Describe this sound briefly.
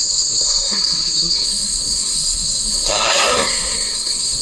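Steady chirring chorus of crickets and other insects.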